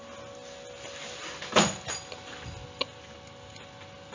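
Desktop computer running just after power-on: a steady electrical hum from the power supply and its fan. There is a loud handling bump about two seconds in and a sharp click about a second later.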